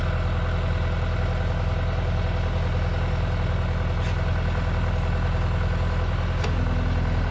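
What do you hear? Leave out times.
Skid steer engine starting.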